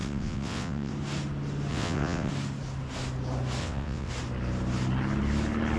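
Engine of a low-flying plane passing overhead: a steady drone whose pitch dips and then rises again, growing louder near the end.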